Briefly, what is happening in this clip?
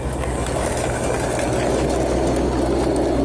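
Large-scale garden model train, a Bachmann 'Thomas' locomotive hauling coaches, rolling along the track: a steady rumble of wheels on the rails with rapid fine clicking, over a low steady hum.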